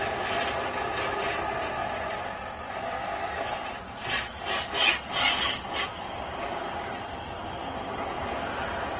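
Electric steering motor of a radio-controlled golf cart turning the steering column through a chain and sprocket. About three and a half seconds in comes a run of about five short, louder bursts of motor and chain noise over a steady background.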